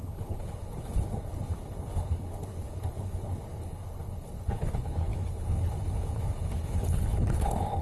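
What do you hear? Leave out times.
Bicycle rolling along a paved trail, heard from a camera on the bike: a steady rumble of tyres and wind on the microphone with a faint steady hum.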